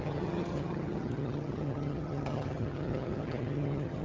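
Steady low rumbling outdoor background noise, with a faint thin tone through the middle.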